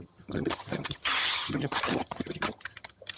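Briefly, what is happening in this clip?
Handling noises while working on the armchair: scattered knocks and scrapes.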